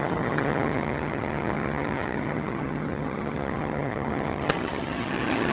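Steady rush of sea surf washing over a sandy beach, mixed with wind buffeting the microphone. A sharp click comes about four and a half seconds in, and after it the noise turns brighter and hissier.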